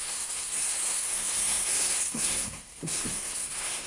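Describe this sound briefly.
Granulated sugar poured in a steady stream into a pot of cherry plum puree: a continuous hiss with a few brief breaks.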